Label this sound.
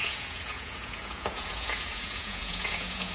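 frying bacon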